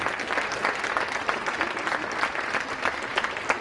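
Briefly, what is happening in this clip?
Audience applauding: many hands clapping steadily after an operatic aria.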